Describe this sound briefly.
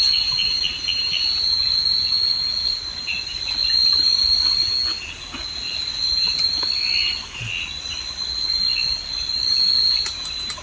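Night insects calling in tropical jungle.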